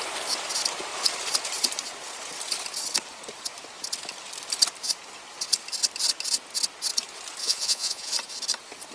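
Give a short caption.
Hand-pushed carving gouge cutting into a wooden cup blank clamped in a vise: runs of short, crisp scraping cuts as shavings come away, with quieter gaps between the runs.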